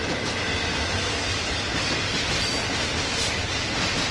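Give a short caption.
Loaded intermodal freight cars of a BNSF stack train rolling past close by in a steady, continuous rumble, with wheels clicking over the rail joints.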